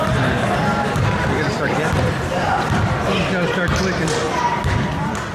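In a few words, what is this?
basketball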